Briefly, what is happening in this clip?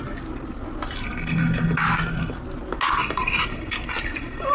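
Noodles being eaten with forks from a metal tray: chewing and slurping.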